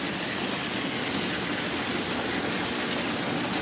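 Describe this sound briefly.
Lionel O-gauge model trains running on three-rail track, a steady whirring rumble of wheels and motors.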